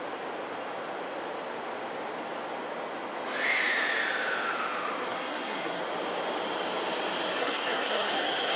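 JR Central 313-series electric train pulling out. Over a steady hum, a sudden hiss comes about three and a half seconds in. Then the traction motors whine, the tone falling and, near the end, starting to rise as the train gathers speed.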